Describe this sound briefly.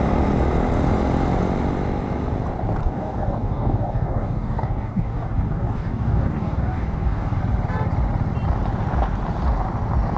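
A Bajaj Avenger Cruise 220's 220 cc single-cylinder engine running on the move over a steady rushing noise.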